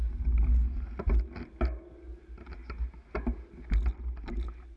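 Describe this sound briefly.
Low rumble and buffeting on the microphone of a camera riding on a bicycle, starting abruptly, with irregular sharp clicks and knocks from the bike as it rolls in a slow-moving bunch of cyclists.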